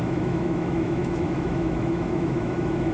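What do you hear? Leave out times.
Steady cabin noise of a Boeing 737-800 in flight, heard inside the cabin: the even hum of its CFM56-7B turbofan engines mixed with rushing airflow, unchanging throughout.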